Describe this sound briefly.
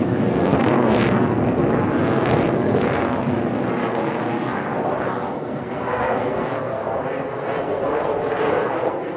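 RAF Eurofighter Typhoon jet with its twin EJ200 turbofans in afterburner.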